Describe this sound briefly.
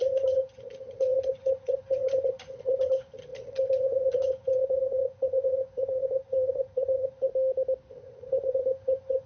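Morse code (CW) on an HF ham radio: a single tone of about 500 Hz keyed on and off in characters and words, with longer pauses between groups. Between the characters, band noise hisses through the narrow CW filter, and there are a few faint clicks.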